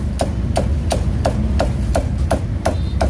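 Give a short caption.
Meat cleaver chopping crackling-skinned roast pork belly on a thick wooden chopping block.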